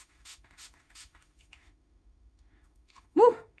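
Pump-spray bottle of Ben Nye Final Seal makeup setting spray misting the face: a quick series of about six short hissing sprays in the first two seconds. Near the end, one short loud exclamation from a woman's voice.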